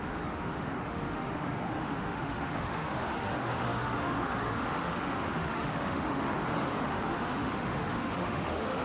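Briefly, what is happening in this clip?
Steady road traffic passing.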